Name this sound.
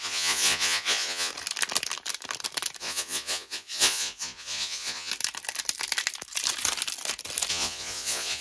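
candy wrapper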